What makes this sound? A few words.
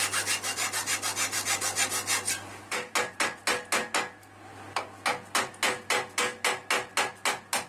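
hand tools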